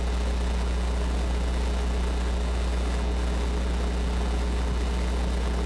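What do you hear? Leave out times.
Steady low hum with an even hiss over it, unchanging throughout: the room's background noise picked up by the lecture microphone while no one speaks.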